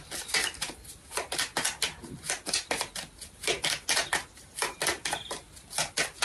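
A deck of tarot cards being shuffled by hand: a continuous run of quick, soft clicks and flicks, several a second at uneven spacing, as the cards slide and tap against each other.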